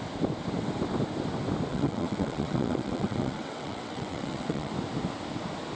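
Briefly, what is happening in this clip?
Ocean surf breaking and washing up the beach, with wind noise on the microphone.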